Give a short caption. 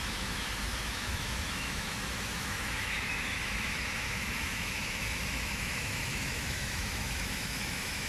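Small waterfall splashing into a pond, a steady rushing noise.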